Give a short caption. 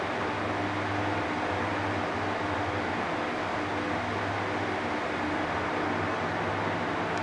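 Mitsubishi GRANDEE rope-traction passenger elevator running: a steady mechanical hum with low steady tones as the car travels.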